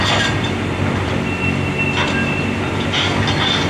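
Diesel engine of a Komatsu PC350LC excavator running steadily under a hydraulic breaker attachment, with a few separate metallic clinks and scrapes as the breaker moves over broken concrete and rebar. A thin high squeal is heard briefly near the middle.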